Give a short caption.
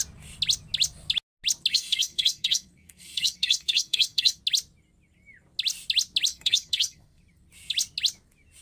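Bar-winged prinia (ciblek) singing.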